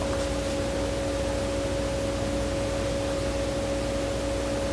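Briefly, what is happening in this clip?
A steady hum at two pitches.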